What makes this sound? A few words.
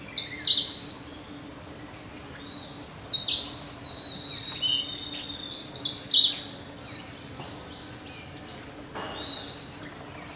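bird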